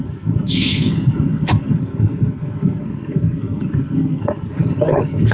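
Low steady hum of a train driver's cab, with a short hiss about a second in and a few sharp clicks of keys being pressed on the cab's control panels.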